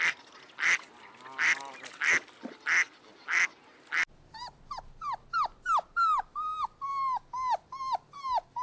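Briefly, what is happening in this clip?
A series of farm animal and bird calls: quick repeated calls and fast chirping.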